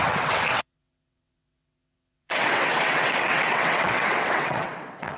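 Audience applause that cuts out abruptly for about a second and a half of dead silence, then resumes and fades away toward the end.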